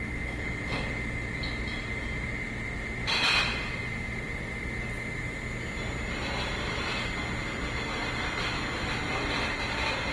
Late night on the street, Traffic sound, Seafood Restaurant
23 April, ~02:00